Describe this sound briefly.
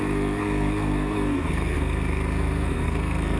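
40cc gas engine of a giant-scale RC plane heard from a camera on board, close up.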